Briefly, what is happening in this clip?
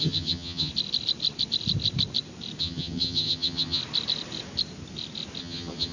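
Insect chirping.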